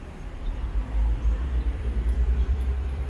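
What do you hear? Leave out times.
Road traffic running past, with a heavy low rumble.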